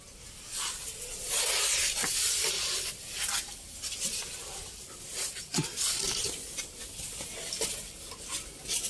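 Scuffing, scraping and rustling of people crawling and moving over a rocky, dusty cave floor. There is a stretch of heavier scraping about one and a half seconds in and a few sharper knocks around five and a half seconds in.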